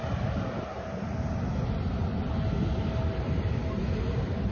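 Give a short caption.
Jet airliner running on the apron.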